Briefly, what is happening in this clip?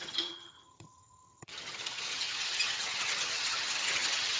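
HO scale model trains running on the layout's track, making a steady rushing hiss of metal wheels on rail.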